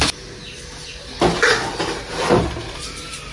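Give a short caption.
Short plastic knocks and clicks at a top-loading washing machine as the detergent bottle is handled, the dispenser is shut and the lid is moved.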